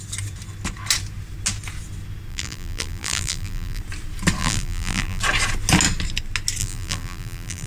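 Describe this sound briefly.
Hard plastic LEGO Technic parts clicking, tapping and rattling as panels are handled and snapped back onto the buggy, with many short sharp clicks.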